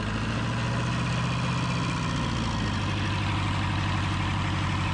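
Four-cylinder tractor engine of about 100 HP, swapped into a Mahindra tractor and running uncovered with the hood off, running steadily at idle.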